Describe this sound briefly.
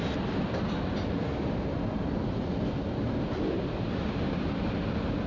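Steady machinery noise of a car assembly hall: an even, low-heavy din with a few faint clicks.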